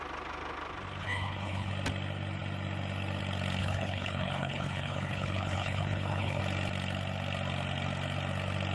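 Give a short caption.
Tractor engine running steadily with an even low chug.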